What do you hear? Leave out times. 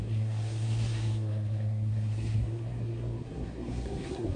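A boat's outboard motor running steadily at speed, a constant low drone, with water splashing irregularly against the hull.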